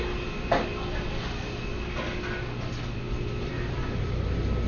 Lanzhou Market, Datong Dist., Taipei City - Walking in the market
Walking in the market, Traffic sound